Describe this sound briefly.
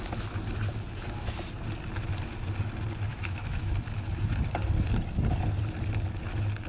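Wind buffeting the microphone over the rumble of a knobby mountain-bike tyre rolling on gravel while riding, with many small ticks from the stones.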